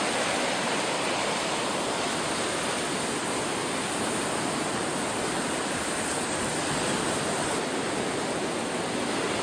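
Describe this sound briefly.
Ocean surf washing onto the beach: a steady roar of breaking waves that swells and eases a little now and then.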